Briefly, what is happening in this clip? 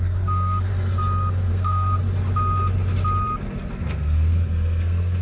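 Komatsu crawler bulldozer's diesel engine running steadily under load, with its reversing alarm beeping in three spells of evenly spaced beeps as it backs up. The engine note dips briefly each time it shifts direction.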